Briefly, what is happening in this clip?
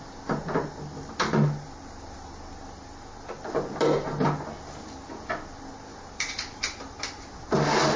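Computer parts and packaging being handled during a PC build: scattered clicks and knocks.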